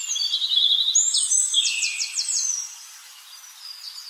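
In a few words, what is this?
bird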